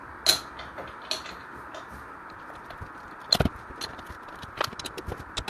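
Scattered light clicks and knocks of gaming-chair parts being handled during assembly, the sharpest about three and a half seconds in and a quick run of small ticks near the end, over a faint steady hiss.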